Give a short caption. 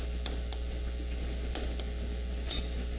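Steady low electrical hum with about eight to ten sharp, irregular ticks, typical of a writing implement tapping on a board or paper while a circuit diagram is drawn.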